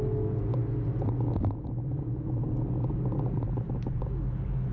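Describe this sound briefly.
Steady low rumble of wind and road noise from a moving e-bike.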